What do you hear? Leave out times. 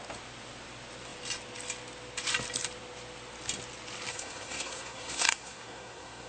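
Restaurant kitchen clatter: dishes and utensils clinking and knocking at irregular moments.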